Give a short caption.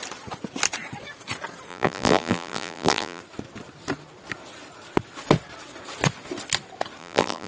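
Axe chopping into a log, splitting long splinters from it: a string of sharp, irregular strikes, about a dozen, with some much louder than others.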